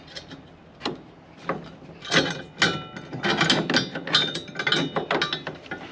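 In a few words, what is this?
bolts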